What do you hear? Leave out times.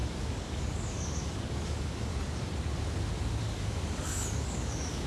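Steady low outdoor background rumble with a few faint, high bird chirps.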